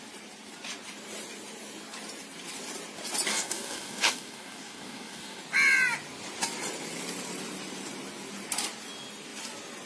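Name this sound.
crow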